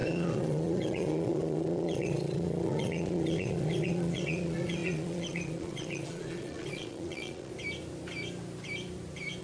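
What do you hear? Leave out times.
Lovebird chirping.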